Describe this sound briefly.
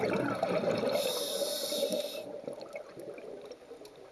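Scuba diver's regulator underwater.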